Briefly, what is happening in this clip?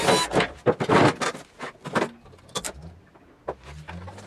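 A microwave oven being taken apart to remove its transformer and capacitor: a run of sharp clanks, rattles and knocks from sheet metal and loose parts. There are a few short whirs of a cordless drill-driver.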